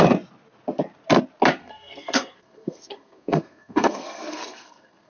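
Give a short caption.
A series of separate sharp clicks and knocks from clear plastic storage containers being handled, filled and set down, a few of them heavier thunks.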